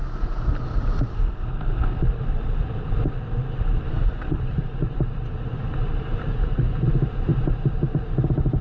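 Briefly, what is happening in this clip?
Bike rolling fast over a rough trail while pulled by a dog: a steady low rumble with constant rattling and knocks from the frame and wheels, and buffeting on the microphone.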